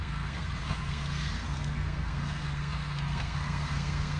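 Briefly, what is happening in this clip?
Ventrac compact tractor's engine running steadily under work.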